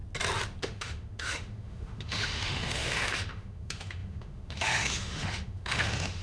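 Magnesium hand float scraping over fresh wet concrete in a series of irregular short and long strokes, about one a second, as the concrete patch around the pit is floated roughly level. A faint steady low hum lies underneath.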